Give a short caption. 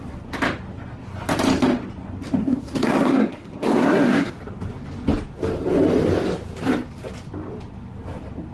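Cardboard shipping box being handled and opened.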